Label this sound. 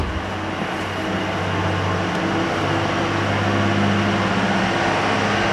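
machinery hum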